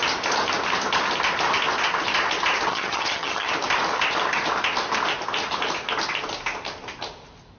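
Audience applauding, many hands clapping at once, dying away about seven seconds in.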